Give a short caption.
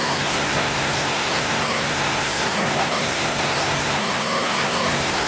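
Steady insect chorus in tropical forest: one constant high-pitched drone over an even hiss, with no distinct calls or knocks.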